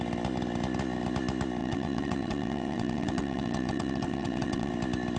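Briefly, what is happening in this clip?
Finger-ported Husqvarna 288XP chainsaw with a Walbro carburettor, running at full throttle and cutting through a large log.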